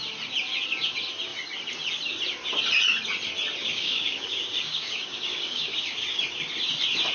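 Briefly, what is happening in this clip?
Dozens of week-old chicks, layer and meat breeds, peeping continuously in a dense, high-pitched chorus.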